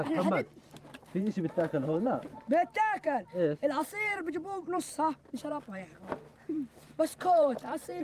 Hebron waste dump, children showing collected metal inside a cave, project trans4m orchestra